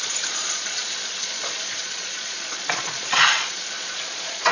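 Chopped mixed vegetables sizzling as they fry in hot oil in an enamelled pot, stirred with a wooden spatula, with a few brief scrapes in the middle and a knock near the end.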